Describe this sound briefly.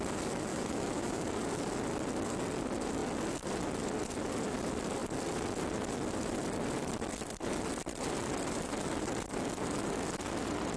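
Bobby-Car ride-on toy's wheels rolling fast down an asphalt road: loud, steady road noise, with wind on the microphone.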